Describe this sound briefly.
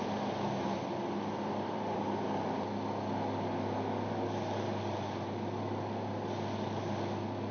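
Railway ballast tamping machine working.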